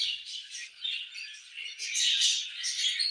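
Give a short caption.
A flock of budgerigars chattering.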